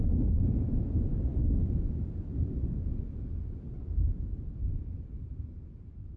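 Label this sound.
thunder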